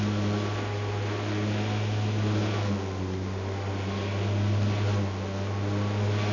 Lawn mower being used on an unkempt, weed filled patch of green that we pretend is a lawn.
Olympus LS-5, internal capsules, no filtering.